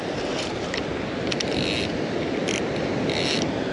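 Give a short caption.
Wind rumbling on the microphone over the steady rush of Gulf surf breaking on the beach.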